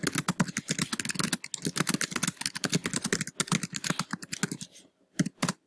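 Fast typing on a computer keyboard: a quick, uneven run of keystrokes for about five seconds, then a pause and two last clicks near the end.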